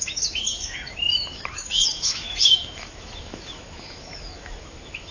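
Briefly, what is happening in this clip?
Many small birds chirping and calling at once in short, overlapping high chirps, over a steady thin high-pitched whine.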